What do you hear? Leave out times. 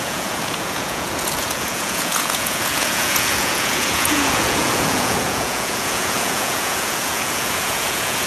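Small waves washing up over a bed of shells at the water's edge.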